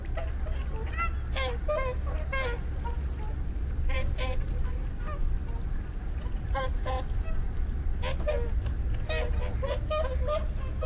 Dumfries, UK - whooper swan call soundscape ...
whooper swan call soundscape ... xlr sass to Zoom h5 ... bird calls from ... curlew ... shoveler ... wigeon ... barnacle geese ... mallard ... lapwing ... unattended time edited extended recording ...